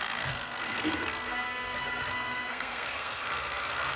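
Electric hand mixer motor starts abruptly and runs steadily, its beaters whipping boiled potatoes and sour cream into creamed potatoes in a stainless steel saucepan, with a few brief ticks along the way.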